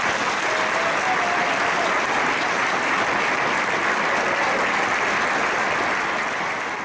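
Audience applauding, a steady dense clapping that fades near the end.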